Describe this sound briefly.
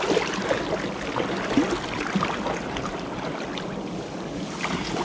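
Water sloshing and splashing as legs wade through a shallow, muddy stream, a steady uneven wash of water.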